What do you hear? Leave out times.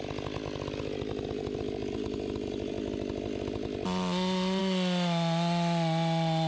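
Stihl two-stroke chainsaw cutting into a large tree trunk at full throttle, its pitch wavering as the chain loads up in the wood and recovers.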